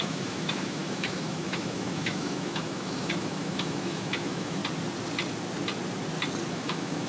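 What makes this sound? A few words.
ticking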